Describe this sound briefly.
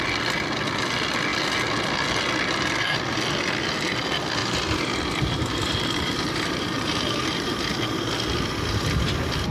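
Hand-cranked cast-iron blower whirring steadily as it fans air into a charcoal fire, with a few light knocks.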